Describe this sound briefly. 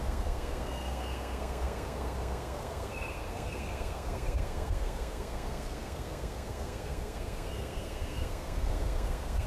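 Outdoor ambience.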